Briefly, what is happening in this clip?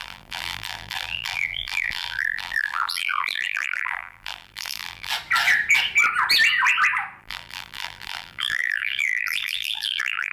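White-rumped shama singing in full voice: a long, varied string of whistled phrases run together with fast, harsh clicking chatter, broken by a few short pauses.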